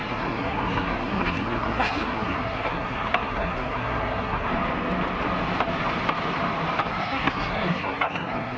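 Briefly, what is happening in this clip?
Diesel locomotives working trains at low speed, engines running.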